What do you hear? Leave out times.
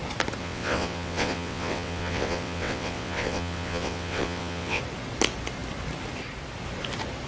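Fingers handling and squeezing a plastic acrylic paint bottle: faint, irregular small clicks and crackles of the plastic and cap, over a steady low hum.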